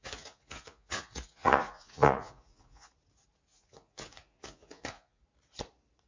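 A deck of tarot cards being shuffled by hand: a run of short, irregular card slaps and riffles, the loudest two about one and a half seconds in.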